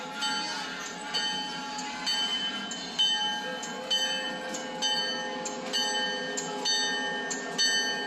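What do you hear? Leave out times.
Diesel locomotive's bell ringing in evenly spaced strokes while the locomotive creeps up to couple onto its train, over the steady drone of its engine.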